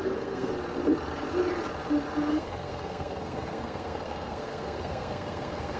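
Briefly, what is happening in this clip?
8mm home-movie projector running: a steady mechanical whir with fixed hum tones.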